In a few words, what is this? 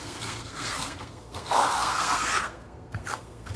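trowel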